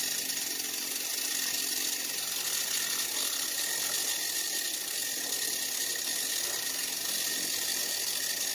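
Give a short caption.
Milling machine spindle running while a single-tooth end mill, ground down from a three-flute cutter, cuts the edge of a metal intake adaptor, fed by hand. The sound is a steady machining whine with several fixed tones.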